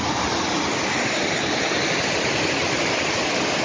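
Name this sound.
river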